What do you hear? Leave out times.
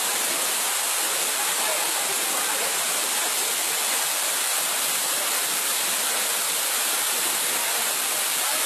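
Waterfall rushing steadily into a rock pool: an even, unbroken hiss of falling water.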